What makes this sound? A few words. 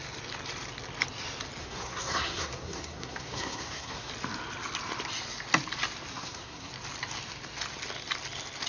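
cutlery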